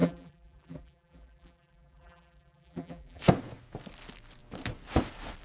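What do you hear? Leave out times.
About six irregular dull thuds and knocks over a quiet stretch.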